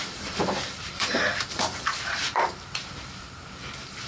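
Three sharp clicks over about a second and a half from handling an aerosol whipped-cream can, its cap and nozzle being worked. No spray is heard: the cream is not coming out yet.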